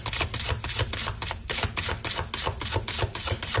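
A deck of tarot cards being shuffled by hand: a fast, uneven run of papery clicks, several a second.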